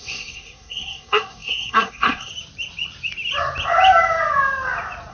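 Domestic ducks calling: a steady run of short, high peeps throughout, and a longer honking call from about three and a half to four and a half seconds in. A few sharp taps sound between one and two seconds in.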